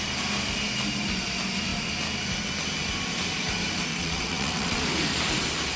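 Electric motor and gearbox of a child's battery-powered ride-on toy scooter whirring steadily as it drives, with its plastic wheels rolling on a tiled floor.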